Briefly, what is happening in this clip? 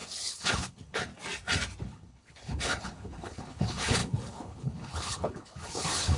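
Pieces of wood being handled and laid in place: irregular wooden knocks and clunks with scraping and rubbing between them.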